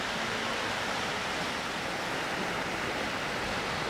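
Steady hall din: many voices and model trains running on the layout blend into one even noise, with no single sound standing out.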